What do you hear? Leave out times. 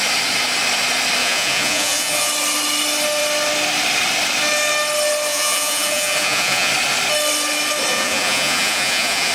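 CNC router spindle running at high speed and cutting a wood panel.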